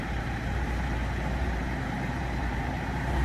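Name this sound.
truck engine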